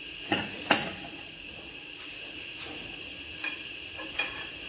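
Steel wheel wrench and bar clanking against a truck's wheel nuts during wheel-nut tightening: two sharp metal clanks about half a second apart early on, then a few lighter clinks near the end.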